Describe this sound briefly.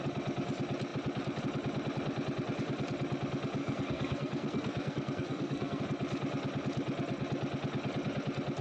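Small boat engine of a motorized outrigger banca running steadily underway, a loud even drone with a fast, regular pulse.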